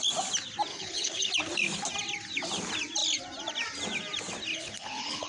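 Chickens clucking, mixed with many quick, high chirps.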